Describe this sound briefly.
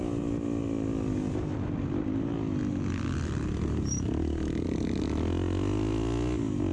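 Enduro motorcycle engine revving hard, its pitch rising and falling again and again as the throttle is worked and gears change over rough terrain.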